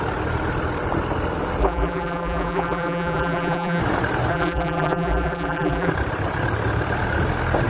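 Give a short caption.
Engine of an off-road vehicle running steadily as it drives along a rough gravel mountain track, heard from on board, with road noise from the tyres on loose stone.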